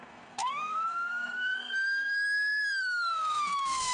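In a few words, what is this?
ambulance siren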